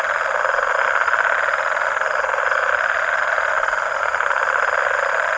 CILAOS 3 MARES - 20190119 11h25 CILAOS 3-mares
Réunion, 19 January 2019, ~23:00